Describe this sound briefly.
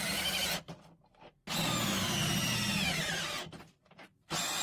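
Bosch GSR 18V-55 brushless cordless drill/driver boring into wood with an auger bit.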